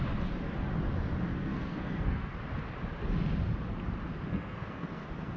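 Wind buffeting the microphone: a steady low rumble with hiss.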